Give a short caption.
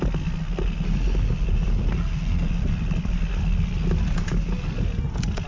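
Mountain bike riding a dirt trail, heard from an action camera: a steady low rumble of wind and tyre noise on the microphone, with scattered clicks and rattles from the bike.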